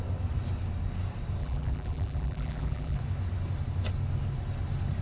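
Steady low background hum, with a faint click about two seconds in and another about three and a half seconds in.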